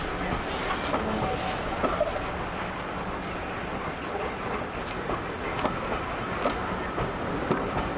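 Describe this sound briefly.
Passenger carriages of a steam-hauled train rolling past, their wheels clicking over the rail joints in a steady clatter, with a faint hiss of steam from the locomotive.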